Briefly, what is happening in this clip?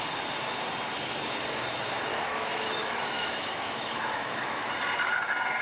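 Steady din of sawmill machinery running: heavy roller conveyors and saws.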